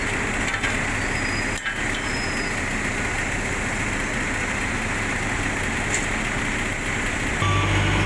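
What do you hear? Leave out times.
Diesel road-paving machinery running.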